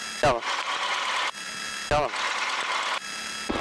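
Hissing static on the light plane's radio and intercom audio, with a few thin high steady tones in it, cutting in and out in blocks while the engine idles underneath. It fits a radio link that keeps breaking up.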